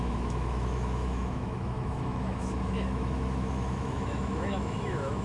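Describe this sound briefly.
A semi-truck's diesel engine running steadily under the cab as it drives at low speed, with road noise.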